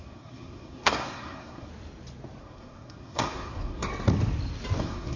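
Badminton racket strikes on the shuttlecock during a rally: a sharp smack about a second in, then more hits about three and a half seconds in. Near the end, shoes squeak on the court floor.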